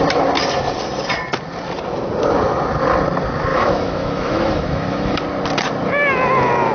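Skateboard wheels rolling on smooth concrete, broken by sharp clacks of the board's tail popping and landing, several times, with a pop and a landing close together about five and a half seconds in.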